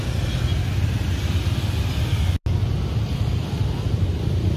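Busy street noise: a steady low rumble of passing motorbike traffic with faint crowd voices, which cuts out completely for an instant about two and a half seconds in.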